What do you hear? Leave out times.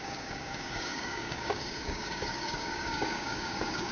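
Great Western small prairie steam tank engine No. 4566 working a train of carriages past, getting louder as it comes close, with the wheels clattering over the rail joints.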